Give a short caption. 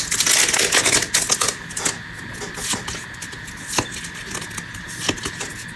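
Pokémon trading cards being handled and slid one at a time off a stack.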